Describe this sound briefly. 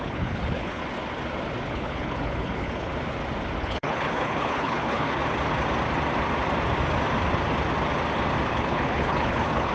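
Diesel engines of parked fire engines and ambulances running steadily at idle, a continuous mechanical drone. It changes abruptly a few times as the shots are cut.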